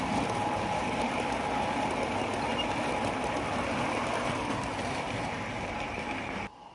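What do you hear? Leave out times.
Garden-scale model train rolling past on its track: the wheels of a long string of flat wagons give a steady rumble with fine rapid clicking.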